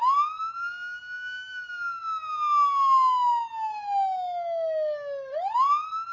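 A siren wailing: its tone rises steeply over about a second and a half, sinks slowly over about four seconds, then climbs again near the end.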